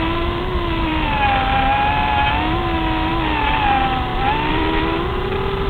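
Small drone's electric motors and propellers whining, the pitch wavering up and down with the throttle and holding higher near the end.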